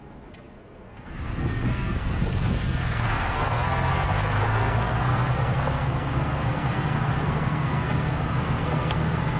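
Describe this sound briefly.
Toyota pickup truck heard from outside, close to the front tyre, as it drives up a gravel dirt road: the engine runs with a steady low hum and the tyres crunch over gravel, with small stones clicking now and then.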